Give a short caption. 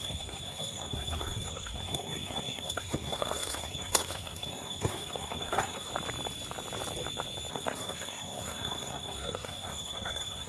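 Pot of water with tofu boiling over a wood fire, with scattered clicks and crackles.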